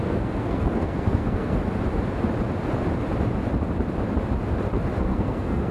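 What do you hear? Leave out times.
Wind buffeting the microphone over the rush of a heavy sea, heard from a ferry out on the open ocean in high swell: a steady, rough rumble.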